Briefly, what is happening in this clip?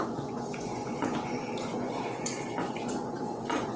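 Eating sounds from people tearing into fried chicken with their hands: scattered wet clicks and lip smacks, with occasional taps on the plates, over a steady background hum.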